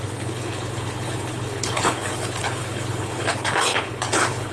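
Stainless steel ladle stirring and scraping a thick simmering gravy in a metal kadai, over a steady sizzle. Several short scrapes and clinks of the ladle against the pan come in the second half.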